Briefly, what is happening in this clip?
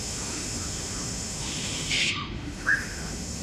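Outdoor ambience: a steady, high-pitched insect drone.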